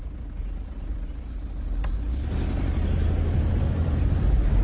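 A car on the road: a steady low engine and road rumble, then a sharp click about two seconds in, after which an SUV's tyre and engine noise grows louder as it approaches.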